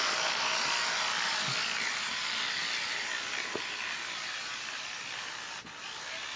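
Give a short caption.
Brass model EMD SD45 locomotive's electric motor and gears whirring steadily as it runs along the track.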